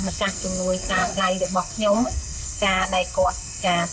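A woman speaking in Khmer, with a steady high-pitched chirring of insects behind her voice.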